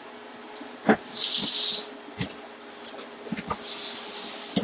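Cardboard box being opened by hand: two scraping, hissing strokes of about a second each, one early and one near the end, with a few light knocks of cardboard and paper being handled.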